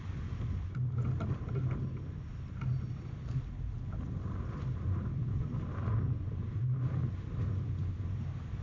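Strong wind buffeting the microphone and choppy harbour water slapping against a small fishing boat, over a steady low hum, with a few short knocks and splashes.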